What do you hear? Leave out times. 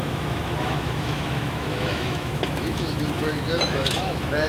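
Indistinct voices talking over a steady low rumble, with two sharp clicks in the later part.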